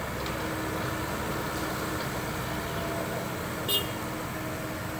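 Compact crawler excavator's diesel engine running steadily as the hydraulic arm digs and swings the bucket. There is a sharp metallic clank about four seconds in and another near the end.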